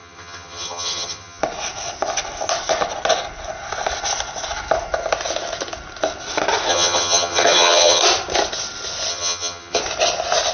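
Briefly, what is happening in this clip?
Hands untying a cord knot and sliding the red cord off a paper-covered cardboard knife box.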